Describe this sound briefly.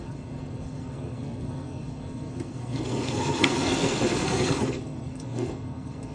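Domestic electric sewing machine stitching through pinned layers of shirt fabric in two runs.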